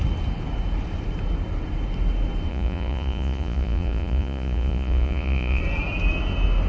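Steady low rumble of a boat's engine, with wind buffeting the microphone. Faint thin whistling tones come in near the end.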